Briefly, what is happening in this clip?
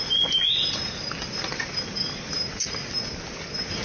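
Wet tropical forest at dawn.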